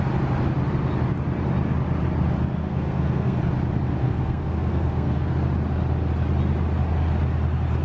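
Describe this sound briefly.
A car engine idling: a steady, loud, low exhaust drone with no revving.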